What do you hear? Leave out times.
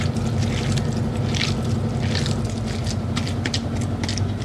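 A hand squeezing and kneading a wet minced-chicken kofta mixture as a dry flour-and-cornflour binder is worked in, making irregular soft squishing and crackling sounds. A steady low hum runs underneath.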